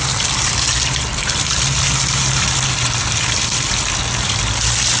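Water running from a garden hose and splashing over a plucked chicken carcass as it is rinsed, a steady trickling and splashing.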